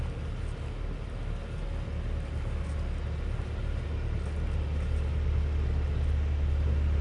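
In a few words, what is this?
traffic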